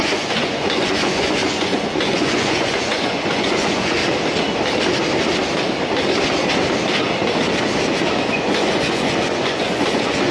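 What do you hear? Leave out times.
A long freight train of loaded container flatcars rolling past: a steady, loud noise of steel wheels on the rails with repeated clacks over the rail joints.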